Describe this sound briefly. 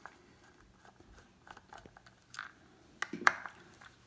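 Phillips screwdriver working the screws out of clear plastic faucet knobs: scattered small clicks and scrapes of the metal tip in the screw heads and of the knobs being handled.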